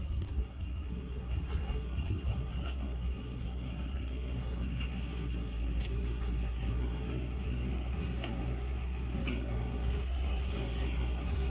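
An engine running at a steady idle, a low even hum, with a few light clicks and rustles over it.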